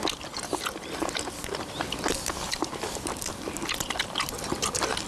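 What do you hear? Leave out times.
People eating seafood stew: chewing and smacking on shellfish and octopus, with many small irregular clicks of chopsticks and shells.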